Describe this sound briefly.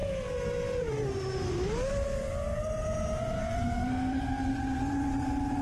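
Brushless motors and three-blade 5x4.3x3 props of a 5-inch FPV racing quadcopter whining in flight, heard from its onboard camera, with a steady rush of wind over the microphone.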